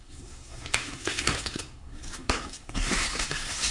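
Plastic bubble wrap and padded mailers crinkling and rustling as they are handled, with scattered small clicks; the rustling grows louder over the last second or so.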